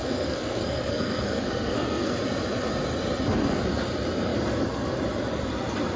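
Commercial gas burner running at full flame under a steel frying pan of cooking omelette, a steady roar, with a single knock about three and a half seconds in.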